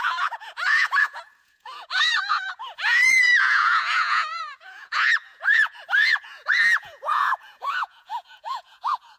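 A person screaming in high-pitched cries, with one long scream about two and a half seconds in. It then breaks into a run of short, gasping cries, about two or three a second, that grow shorter and fainter.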